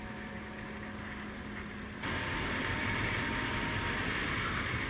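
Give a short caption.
ATV engine running at a steady road speed, with tyre and wind noise on the camera microphone.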